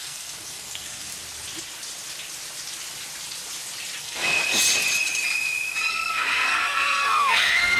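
Shower water spraying, an even hiss like rain. Just past halfway a loud, piercing high shriek cuts in, with a short burst near 5 s. Several more high shrieking tones join and some bend down in pitch near the end.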